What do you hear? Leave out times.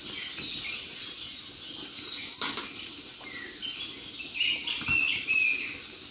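Birds calling.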